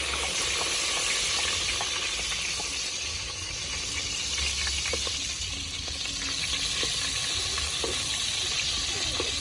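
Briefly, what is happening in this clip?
Food frying in hot oil in a pan: a loud, steady sizzle.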